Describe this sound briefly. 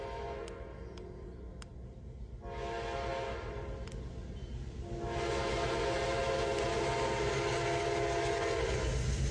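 Amtrak passenger train's locomotive horn sounding the grade-crossing signal: two long blasts, a short one and a final long one as the train approaches. The rumble and wheel noise of the train passing close by swell up under the last blast and carry on after it ends.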